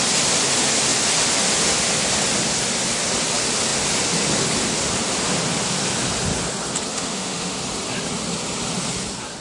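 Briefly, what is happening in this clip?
Waterfall pouring and splashing down onto rock and into its pool.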